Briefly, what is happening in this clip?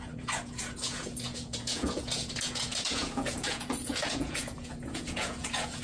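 A dog nosing and batting a snack-filled red rubber Kong snail toy across a hardwood floor: scattered knocks and taps as the toy bumps and rolls, with the dog's claws clicking on the wood.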